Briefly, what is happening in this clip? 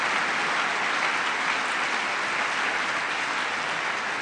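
Audience applauding.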